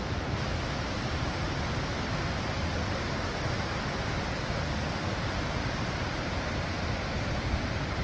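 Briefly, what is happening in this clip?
Rushing whitewater of the Bow River at Bow Falls: a steady, unbroken rush of water.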